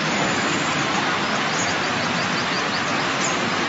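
Outdoor ambience: a steady background hiss with faint, high bird chirps, including a quick run of about six short chirps through the middle.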